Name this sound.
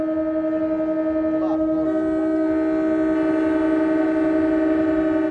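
boat horn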